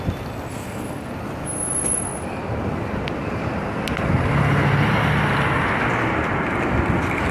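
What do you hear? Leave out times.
Street traffic on a busy city road.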